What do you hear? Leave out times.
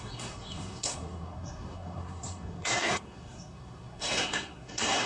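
Metal parts of a steel welding table being handled.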